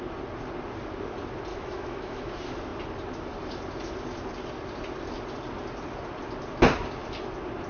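A steady rushing noise with faint crackles, broken about six and a half seconds in by one sharp, loud metallic clank that rings on briefly.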